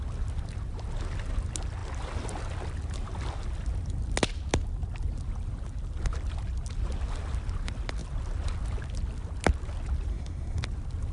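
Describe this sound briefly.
A crackling fire with scattered sharp pops, a few of them louder, mixed with running, trickling water over a steady low rumble.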